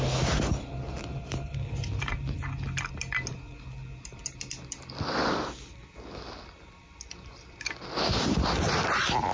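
Clicks and rustles of a perfume bottle being handled close to the microphone, then sniffing as someone smells the perfume: a couple of short sniffs around the middle and a longer, louder one near the end.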